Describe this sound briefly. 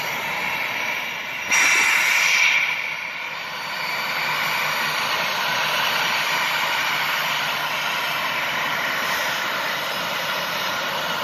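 Airbus A320's twin jet engines running at low thrust as the airliner taxis, a steady whine with a low hum underneath.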